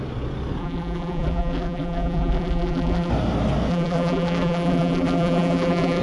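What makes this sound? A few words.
truck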